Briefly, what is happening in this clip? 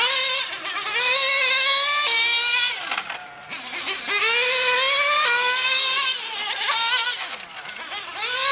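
Kyosho Inferno GT3 nitro RC car's small glow-fuel engine running at high revs, a high-pitched whine that climbs and falls over and over as the throttle is opened and let off.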